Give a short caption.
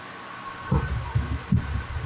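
Typing on a computer keyboard.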